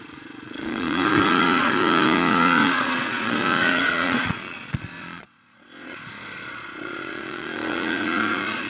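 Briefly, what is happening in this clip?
Off-road dirt bike engine running and revving up and down in repeated surges as the bike is ridden, heard from a camera on the handlebars with rattling and clatter.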